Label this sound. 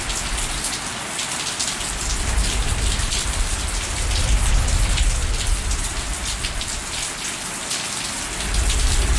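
rain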